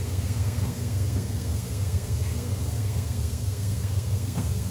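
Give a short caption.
Steady low rumble of paint-booth ventilation fans running.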